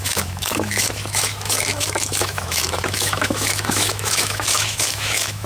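Knives and scrapers scraping the scales off large whole fish, several people at once: a quick, irregular run of short scraping strokes.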